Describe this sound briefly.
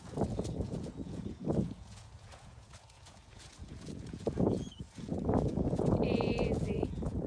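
Horses' hooves moving on the ground as ponies are being worked, in two louder stretches of low rumbling noise.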